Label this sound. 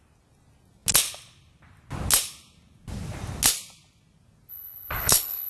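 air rifle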